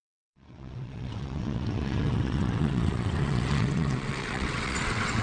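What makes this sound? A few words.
boat ambience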